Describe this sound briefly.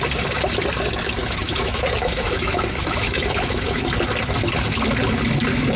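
Water trickling steadily into a small garden pond, a fine, crackling splash.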